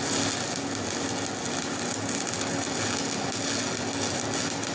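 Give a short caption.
Stick (shielded metal arc) welding arc with a 7018 electrode on DCEP, crackling steadily as the hot pass is run around steel pipe, with a steady hum underneath.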